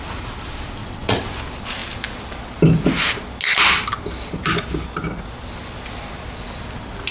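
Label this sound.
pouring water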